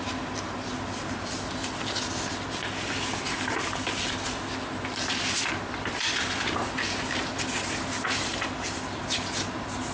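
Paper inserts and a folded booklet rustling and crackling as gloved hands handle and flip through them, in irregular bursts with a few sharper crackles, the loudest near the middle. A steady low hum runs underneath.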